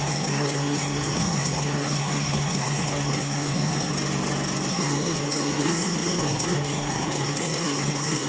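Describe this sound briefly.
Three-roll pipe bending roller, driven by a small electric motor through a worm gearbox, running steadily as its rolls curl a steel tube into a ring.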